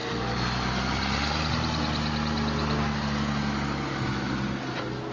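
Case IH tractor's diesel engine running steadily under load as it pulls a Case IH large square baler through a field.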